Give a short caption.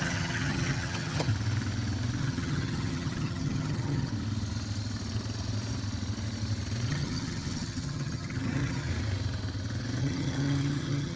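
Motorcycle engine running steadily, revving up and down several times as the bike is worked through deep mud ruts.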